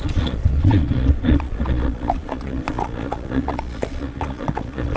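Horse's hooves clip-clopping on the trail at a walk, with irregular knocks throughout and heavier thumps in the first second and a half.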